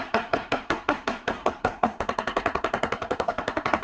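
Edge of a steel kitchen knife tapped rapidly and repeatedly against a hickory block, the knocks quickening about halfway through, to fold over the burr on the edge.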